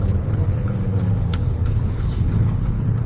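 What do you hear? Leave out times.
A 2015 Mercedes-Benz GLA250's 2.0-litre turbocharged four-cylinder petrol engine running under way, heard onboard with steady road rumble.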